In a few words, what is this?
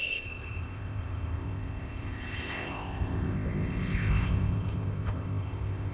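road traffic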